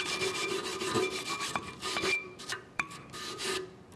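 Hand wire brush scrubbing the steel pad slides of a rear disc-brake caliper bracket clean, in quick back-and-forth strokes, with a couple of short pauses near the end.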